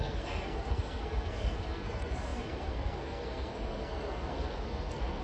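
Railway platform ambience: a steady low rumble with a few faint, short, high chirps, and no single loud event.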